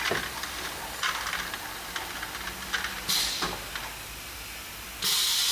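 Pneumatic cylinders on a wooden-door lock-hole and hinge-slot drilling machine working: a few sharp clacks and two hisses of released compressed air. The second hiss, about four and a half seconds in, is the loudest and lasts about a second.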